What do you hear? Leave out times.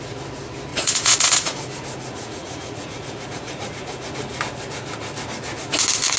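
MIG welder tacking on a Jeep CJ-5's steel body panel over rust holes.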